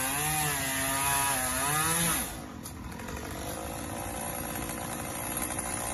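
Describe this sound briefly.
Gas chainsaw cutting into a palm tree.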